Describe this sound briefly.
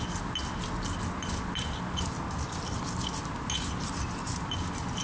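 Stone pestle grinding raw chili sambal in a stone mortar (ulekan and cobek): a faint wet crushing with scattered sharp clicks of stone against stone.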